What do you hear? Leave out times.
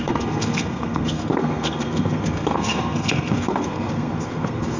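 Tennis rally on an indoor hard court.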